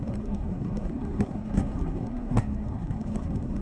Pearl St, Boulder, CO, USA - USA Luggage Bag Drag #12
Recorded as part of the 'Put The Needle On The Record' project by Laurence Colbert in 2019.